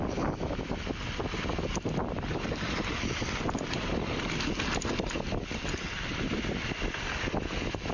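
Wind buffeting the microphone of a camera on a moving mountain bike: a steady rushing rumble, with many small clicks and rattles from the bike running over rough trail.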